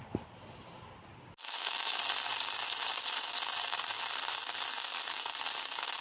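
Green peas tipped out of a metal frying pan into a plastic tub, a dense steady hiss of many small ticks that starts suddenly about one and a half seconds in.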